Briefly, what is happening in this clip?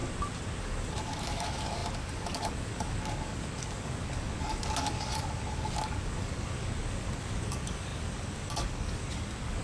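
Metal camping mugs clinking and knocking against the metal S-hooks and rack as they are hung up, with scattered sharp clinks and a few short metallic rings, over a steady hiss of rain and wind on the tent.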